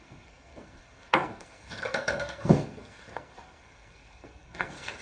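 Dishes and cutlery clattering on a table: a sharp knock, a run of rattling, then a heavier knock about two and a half seconds in, and more rattling near the end.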